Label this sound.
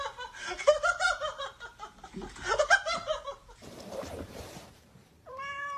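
cat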